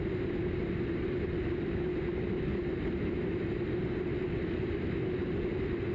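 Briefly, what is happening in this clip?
Cessna 152's four-cylinder Lycoming engine and propeller running at a steady drone in flight, heard from outside the cabin with the rush of airflow over the microphone.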